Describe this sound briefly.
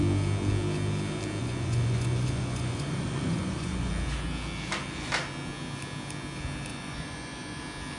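Cordless electric hair clipper running steadily at a barber's fade cut, a constant motor hum.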